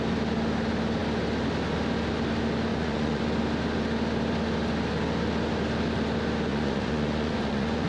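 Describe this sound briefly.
Cessna 140 light aircraft in cruise: the piston engine and propeller make a steady, unchanging drone.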